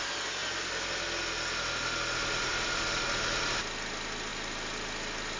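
A 2004 Honda Accord's 2.4-litre four-cylinder engine idling just after being started following an oil change, run so oil fills the new, still-empty filter. It runs steadily, with a high whine that drops out about three and a half seconds in as the level eases slightly.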